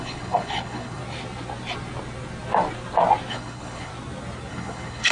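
Knife sliding flat along the skin of a salmon fillet on a plastic cutting board while the skin is pulled away: a few soft, scattered knocks and scrapes, with a louder scrape near the end.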